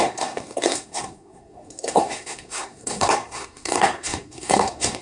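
Scissors cutting through cardboard: a series of short crunching snips, about two a second, with a brief pause about a second in.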